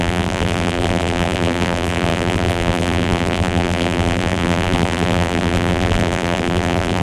Night Rain on an Indoor Skylight
An evening rain recorded from living room indoors on a Zoom H4N - cleaned up in Audacity. Enjoy!